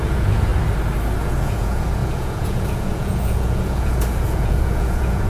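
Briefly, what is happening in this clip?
Transperth city bus 3306 heard from the front seat inside the cabin: engine and road noise make a steady low drone.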